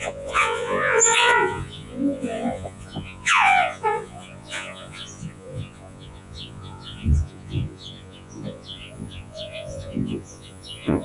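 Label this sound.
monkey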